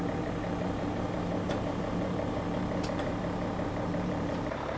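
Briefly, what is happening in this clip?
German class 01 steam locomotives standing in steam, with a steady mechanical hum.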